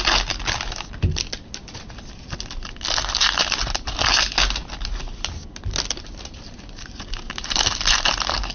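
Foil Bowman Chrome trading-card pack wrappers being torn open and crinkled by hand, in three bursts of rustling tearing: at the start, midway and near the end.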